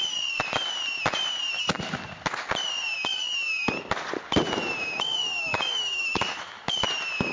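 Consumer 1.4G fireworks cake firing whistling shots in quick succession, about two a second: each a sharp pop followed by a high whistle that falls slightly in pitch.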